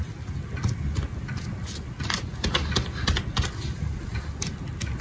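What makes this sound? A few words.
fingertip taps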